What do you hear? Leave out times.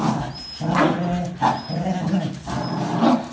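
A Jack Russell terrier and two border collies growling in short repeated bursts as they tug against each other on a towel, with three brief high squeaks in between.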